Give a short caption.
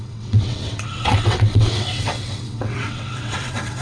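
Workbench handling and cleaning sounds.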